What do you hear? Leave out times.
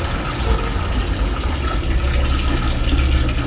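Water from a stone wall fountain trickling steadily into its basin.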